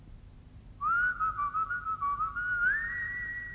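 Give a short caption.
A whistled tune: three short phrases that each climb in steps.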